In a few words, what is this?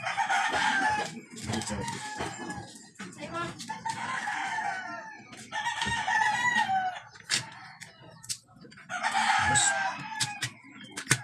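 chicken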